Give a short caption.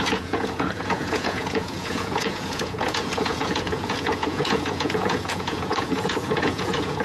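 Hand crank of a 1993 Mattel McDonald's Happy Meal Hamburger Snack Maker being turned, its plastic mixing paddle and works giving faint, irregular clicks and rattles as they stir a thick peanut-butter mixture.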